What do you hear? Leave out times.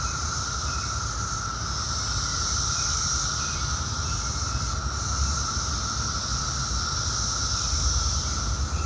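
Brood X periodical cicadas, a few stragglers out of step with the main emergence, trying to chorus.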